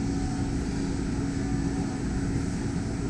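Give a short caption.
DMG Mori duoBLOCK five-axis machining centre running, a steady mechanical drone with a constant hum as its swivelling milling head travels inside the enclosure. Faint crowd chatter underneath.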